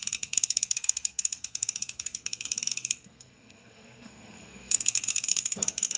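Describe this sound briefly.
Maxzone Stroke 1.0 rear bicycle hub's three-pawl freehub turned by hand, its pawls clicking so fast they blend into a loud, high ratcheting buzz.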